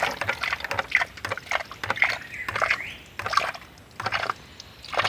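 Water spurting and splashing in irregular pulses from the waste valve of a homemade hydraulic ram pump. The pulses thin out with gaps in the second half as the pump falters on a low water supply.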